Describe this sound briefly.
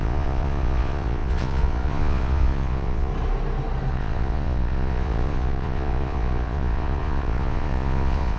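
Tractor engine running steadily under load, heard from inside the cab as the tractor drives across the field.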